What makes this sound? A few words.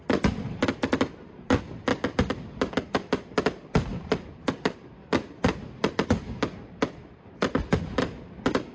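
fireworks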